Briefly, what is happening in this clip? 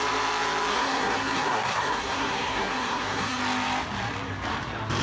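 Race car engines running loud at full throttle down a drag strip.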